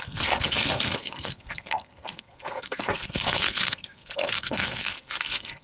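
Rough scraping and rustling of packed sawdust as a stick used as a mold is twisted and worked out of a sawdust-filled tin can, in irregular bursts of about half a second to a second each.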